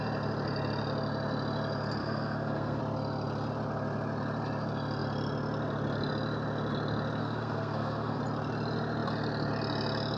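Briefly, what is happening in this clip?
Massey Ferguson 1035 DI tractor's three-cylinder diesel engine running steadily as it pulls a field implement across tilled soil.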